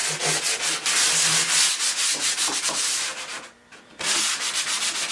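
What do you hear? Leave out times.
Hand sanding of varnished barn wood with a sanding sponge: fast back-and-forth scratchy strokes in long stretches with short pauses, a light scuff-sand of the cured varnish before the next coat.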